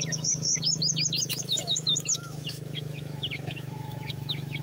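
Francolin chicks peeping: a quick run of short, high, falling peeps for the first two seconds or so, then fainter scattered peeps.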